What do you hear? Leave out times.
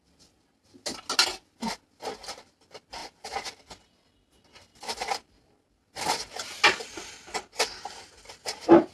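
Irregular short rustles and light clicks of hands working hair and handling styling pins.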